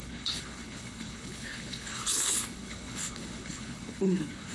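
Close-up eating sounds at a table: light clicks of a plastic fork against a glass bowl, a sniff about halfway through, and a short, loud vocal sound, falling in pitch, a little before the end.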